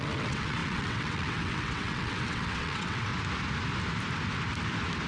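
Wood campfire burning in a fire pit: a steady hiss with a few sharp crackling pops. A tune fades out in the first half-second.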